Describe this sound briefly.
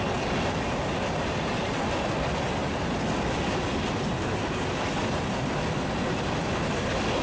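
Freight cars of a Norfolk Southern manifest train rolling past at speed: a steady rumble of steel wheels on the rails.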